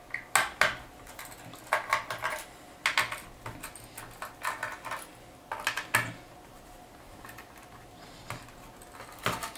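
Small screwdriver and loose screws clicking and tapping against a laptop's plastic underside as the hard-drive screws are backed out: irregular light metallic clicks, a few each second, with a cluster near the end.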